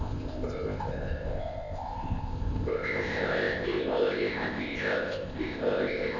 Yingge Station, New Taipei City - In the station platform
In the station platform, Train arrival platform
Sony PCM D50+ Soundman OKM II